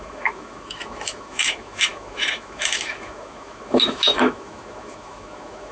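A terracotta coloured pencil being sharpened in a pencil sharpener: a run of short scraping strokes, then a few louder knocks about three and a half seconds in.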